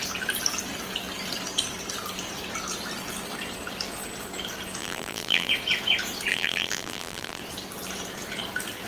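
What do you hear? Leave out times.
Water trickling and dripping steadily down a small cement tabletop waterfall into its basin, over a low steady hum from its pump. Birds chirp briefly a few times.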